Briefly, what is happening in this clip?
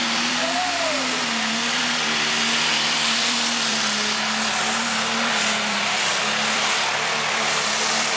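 Pro Stock pulling tractor's turbocharged diesel engine in a modified John Deere, revving up and pulling hard under load. The turbocharger's whine climbs steeply in pitch as it spools.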